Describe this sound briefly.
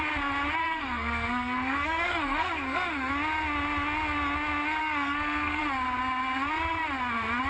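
Nitro (glow-fuel) engine of a radio-controlled model boat, heard from on board, running at speed with its pitch rising and falling over and over as the throttle is worked through turns.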